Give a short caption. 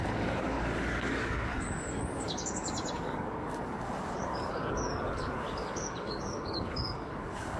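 Small birds chirping in short, quick calls.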